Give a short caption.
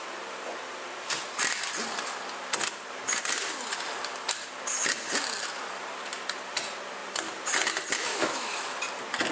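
Hand ratchet with a 13 mm socket clicking in repeated bursts as the bolts holding the transmission pump together are undone, with metallic clinks and rattles of the parts being handled.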